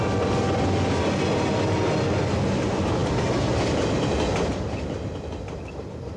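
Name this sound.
train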